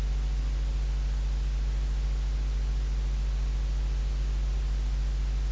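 Steady low electrical hum with a faint hiss, the recording's noise floor, and a single mouse click right at the start.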